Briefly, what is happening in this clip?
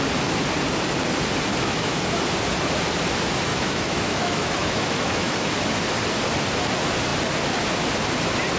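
Steady rushing noise of the Düden Waterfall's falling and churning water, loud and unbroken.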